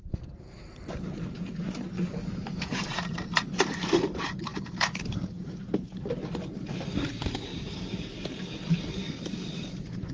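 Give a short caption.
Close-up handling of fishing tackle: small metal clicks and scrapes from multi-tool pliers and a hook as a broken hook is replaced.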